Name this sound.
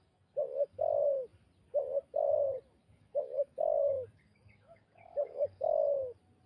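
dove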